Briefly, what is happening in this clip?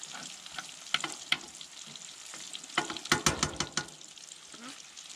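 Eggs and sausage slices sizzling steadily in a frying pan on a wood stove, with a metal spoon scraping and tapping the pan.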